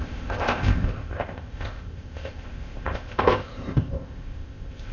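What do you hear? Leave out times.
Light kitchen handling sounds: a few soft knocks and clunks as a refrigerator door is opened and a glass jar is taken off a shelf.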